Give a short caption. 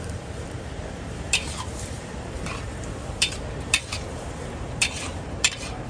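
Metal spatula scraping and clinking against a wok as cabbage and flat rice noodles are stir-fried.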